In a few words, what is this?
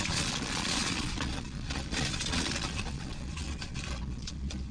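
paper bag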